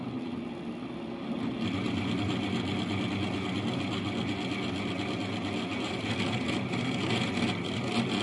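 A Betar household water meter whirring loudly as water rushes through it to fill a water heater, its impeller spinning fast. The noise grows louder about two seconds in. The owner takes such a racket for a sign that the new meter will not last long.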